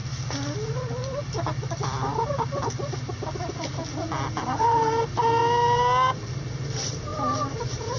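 Chickens clucking and murmuring, with a loud drawn-out call from one bird about five and a half seconds in. A steady low hum runs underneath.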